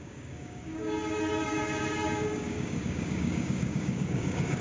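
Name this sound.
train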